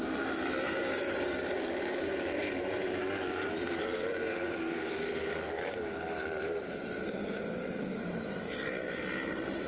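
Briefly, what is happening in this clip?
Several 500 cc kart cross buggies racing on a dirt track, their engines revving up and down continuously as they accelerate and back off through the corners.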